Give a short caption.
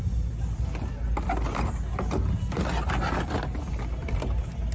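Plastic blister-pack cards of die-cast toy cars clacking and crinkling as they are rummaged through by hand.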